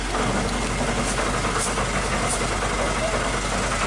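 Fire truck's engine running, stepping up in loudness about half a second in and then holding steady.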